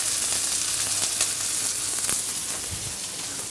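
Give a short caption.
Filet mignon steaks sizzling in melting butter in a stainless-steel frying pan over lowered heat.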